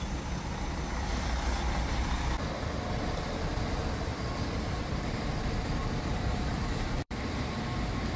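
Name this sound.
bus engine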